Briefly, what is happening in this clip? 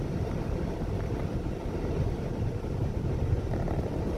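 Steady low rumble of a car driving on a snow-covered highway, heard from inside the cabin: tyre and road noise with the engine.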